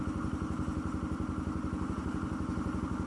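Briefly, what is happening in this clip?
Honda CB300's single-cylinder engine idling steadily in slow traffic.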